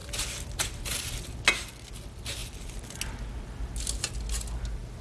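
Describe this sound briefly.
Crushed potato chips crunching and rustling as chicken strips are pressed and turned in them with tongs, with occasional sharp clicks of the tongs against the dish.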